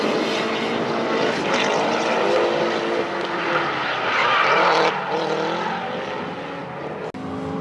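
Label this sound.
drift car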